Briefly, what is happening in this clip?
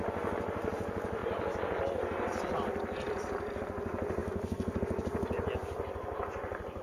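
A steady engine sound with a fast, even low pulse, under a haze of wind-like noise.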